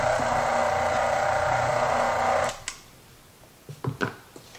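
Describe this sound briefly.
Electric stand mixer motor running under heavy load, churning a stiff, overfull bowl of cookie dough at its limit.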